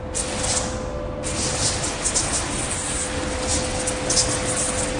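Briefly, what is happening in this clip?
Hand-held trigger spray nozzle on a hose hissing as it mists liquid onto window tint film on glass.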